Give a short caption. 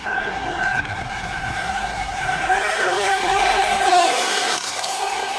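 Traxxas Spartan RC speedboat's brushless electric motor running at high throttle with a steady high whine, over the hiss of its spray.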